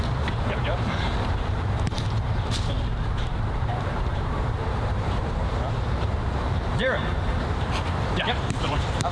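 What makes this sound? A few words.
football kick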